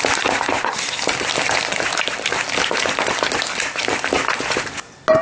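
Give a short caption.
A pestle working rice in a bowl, a long dense run of quick knocks and scrapes.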